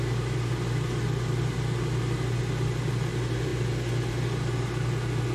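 A large one-kilowatt microwave oven running: a steady, even hum.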